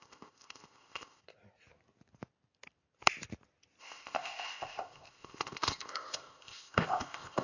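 Handling noise from a camera phone being moved over and set down on a wooden table: scattered clicks, scrapes and rustles, the loudest a sharp knock a little under three and a half seconds in.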